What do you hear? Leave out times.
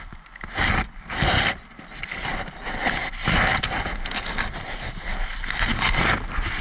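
A person moving on foot through woodland undergrowth: footsteps crunching on dry leaves and twigs, and foliage brushing against clothing and the camera. The rustling is irregular, with a few sharper cracks.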